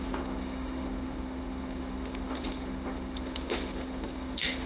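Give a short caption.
Close-up eating sounds of a ripe banana being peeled and chewed, with wet mouth clicks and smacks scattered throughout. Under them runs the steady hum of an air conditioner, which is a bit loud.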